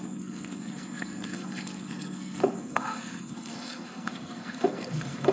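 Metal spoon stirring a thin white sauce in a steel pot: wet swishing and scraping, with four sharp clinks of the spoon against the pot in the second half, over a steady low hum.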